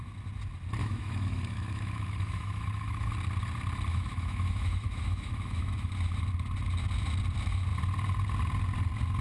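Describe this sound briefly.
Motorcycle running at steady road speed, heard from a camera on its handlebars: a continuous low engine rumble mixed with wind rush.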